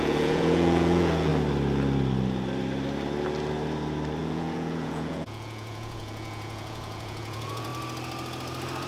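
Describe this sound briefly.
Four-wheel-drive engines revving under load on a steep, loose climb. First a Nissan Navara D40 engine rises and falls in revs.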